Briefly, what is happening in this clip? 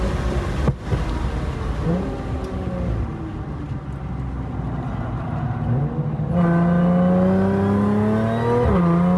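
Audi S4's engine heard from inside the cabin on a track lap. It accelerates hard several times, its pitch rising through the revs, and falls off in between as the car slows for corners.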